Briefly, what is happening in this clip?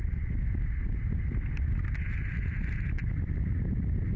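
Wind buffeting the camera microphone as a loud, fluttering low rumble.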